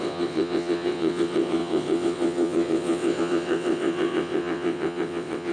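G-scale model train running past on its track, a red model tank engine pulling open freight wagons. It makes a rapid, even beat of about seven pulses a second, loudest about two and a half seconds in as the train passes, then fading.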